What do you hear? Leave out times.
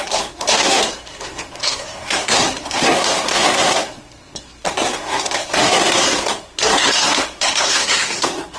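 Boots stomping and grinding on an old 1980s word processor: its plastic casing cracks and crunches and loose parts clatter, in irregular bursts with short pauses between.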